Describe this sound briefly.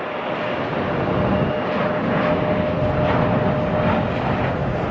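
Boeing 737 jet airliner engines running: a steady rushing jet noise with a constant whine through it.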